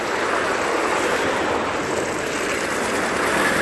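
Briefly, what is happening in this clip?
Road traffic passing on a wet, slushy street.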